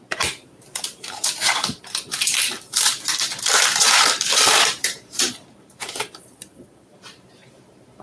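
Foil wrapper of a Stadium Club Chrome trading-card pack being torn open and crinkled: a run of sharp crackling rustles, loudest about three and a half to four and a half seconds in. After that there are only a few faint clicks as the cards are handled.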